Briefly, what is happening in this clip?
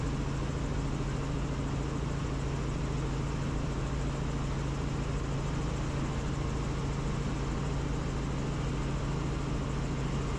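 Helicopter in flight: steady rotor and engine noise with a constant low hum that holds the same pitch throughout.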